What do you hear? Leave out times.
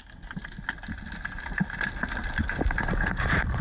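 Underwater sound picked up through a camera's waterproof housing: a steady low rumble of moving water with scattered sharp clicks and a faint steady high tone.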